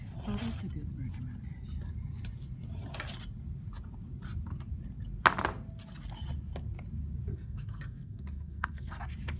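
A craft knife drawn through binder's board along a steel ruler in a few short scraping strokes, several passes needed because the board is tough to cut. A single sharp knock a little past the middle as the board or ruler is handled.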